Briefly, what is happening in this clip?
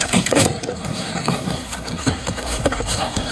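Cardboard box being opened by hand.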